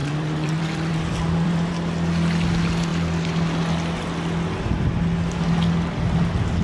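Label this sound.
boat engine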